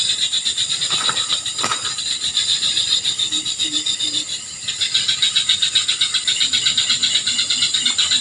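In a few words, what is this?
insects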